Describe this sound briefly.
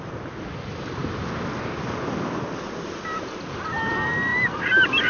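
Waves breaking in the surf, with wind on the microphone.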